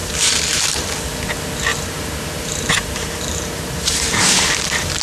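Domestic cat purring steadily, with a few brief rustles from the paper hat shifting on its head, about half a second in and again past four seconds, and a sharp click near the end.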